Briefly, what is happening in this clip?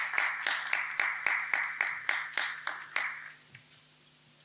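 Small audience applauding: a few people clapping.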